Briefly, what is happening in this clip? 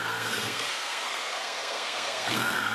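Clicks and knocks of a plastic tool case being opened and a chisel bit being fitted into a hammer drill.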